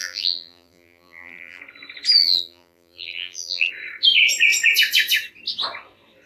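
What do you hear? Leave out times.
A mixed chorus of goldfinches, greenfinches and siskins singing, a steady run of rapid twittering and chirping phrases.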